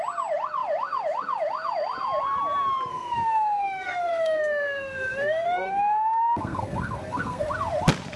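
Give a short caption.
Two vehicle sirens sounding together.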